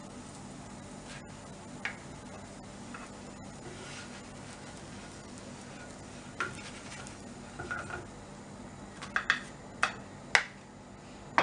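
Wooden spatula scraping and knocking against a griddle and a ceramic plate as a cooked paratha is slid off onto the plate: scattered clicks, sparse at first and coming more often in the second half.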